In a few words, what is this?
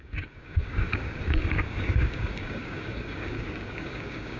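steam whistle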